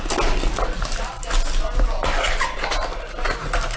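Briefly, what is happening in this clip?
Cardboard trading-card mini-boxes being shuffled and handled on a table: irregular knocks, scrapes and rustles throughout.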